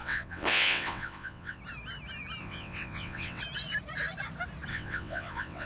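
Small birds chirping in rapid, repeated wavy calls, with one loud sharp hit about half a second in.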